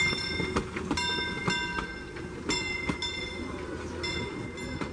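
Narrow-gauge steam locomotive and its passenger cars rolling slowly past. The engine's bell rings over and over, about six strikes spaced half a second to a second apart. Wheels click over the rail joints beneath a steady low rumble.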